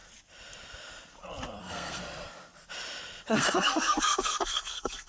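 A man's quick run of loud, breathy gasps starting about three and a half seconds in, after a stretch of softer noise; the reaction of someone who has just sunk waist-deep into cold mud.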